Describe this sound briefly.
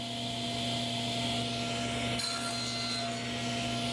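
Table saw running.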